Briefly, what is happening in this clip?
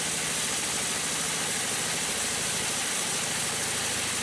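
Sawmill bandsaw running with the steady drone of its drive engine.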